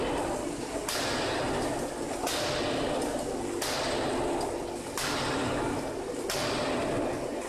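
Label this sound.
forging hammer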